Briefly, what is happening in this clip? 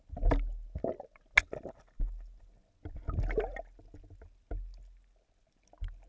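Muffled underwater sound picked up by a camera submerged in a fish pond: irregular knocks and sharp clicks against the camera over low, coming-and-going water sloshing.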